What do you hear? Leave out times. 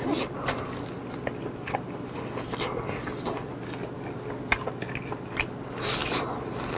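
Close-miked biting and chewing as meat is gnawed off a bone held in the hands: irregular sharp clicks and crunches of teeth and mouth.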